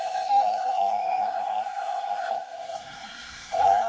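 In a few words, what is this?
steam whistle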